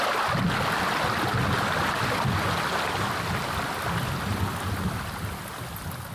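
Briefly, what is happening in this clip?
Shallow stream water running over pebbles, a faint steady rush.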